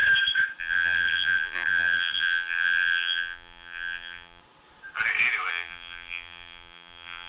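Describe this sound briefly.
A man's voice heard through a distorted, thin-sounding microphone.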